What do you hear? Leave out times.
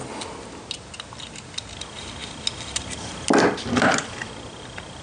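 Small metal tools and parts clinking and rattling while the breaker points gap is set on a Ford 2N front-mount distributor. Light ticks throughout.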